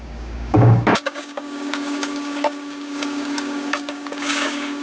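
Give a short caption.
Cardboard packaging being tossed aside and cardboard boxes being handled.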